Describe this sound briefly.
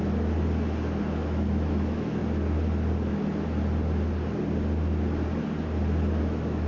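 Steady low rumble of a ship's engines heard on board, pulsing unevenly, under an even hiss of wind and water.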